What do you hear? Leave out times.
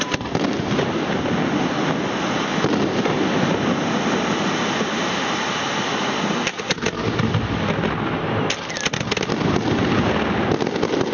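Fireworks display: a dense, irregular run of bangs and crackling from shells and spark fountains.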